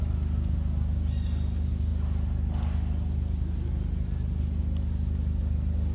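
A motor running steadily: a constant low drone with an even hum that does not change.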